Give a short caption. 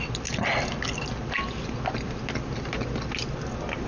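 Soft, close-miked chewing and mouth clicks of someone eating bulgogi over rice.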